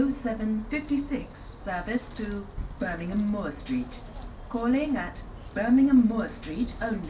Soundscapes > Urban
A recording at a Train station.
outdoor, train, urban, recording, interior, PA, tannoy, field